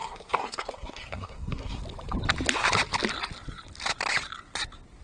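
Lake water sloshing and splashing close by, mixed with irregular scraping and knocking.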